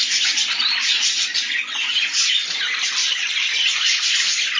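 Caged cockatiels and budgerigars chattering: a dense, unbroken mix of chirps and squawks.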